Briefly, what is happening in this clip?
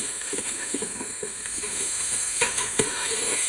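Sliced radish and other vegetables sautéing in oil in a steel pot, a steady sizzle, while they are stirred. A spoon clicks against the pot a few times.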